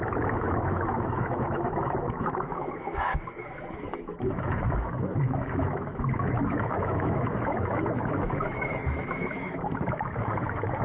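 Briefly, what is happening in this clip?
Muffled underwater noise through a camera housing on a scuba dive.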